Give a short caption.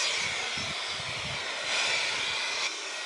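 Battery-powered electric chainsaw running with a high whine while its chain shaves bark off a tamarack (larch) log; the whine swells each time the chain bites in.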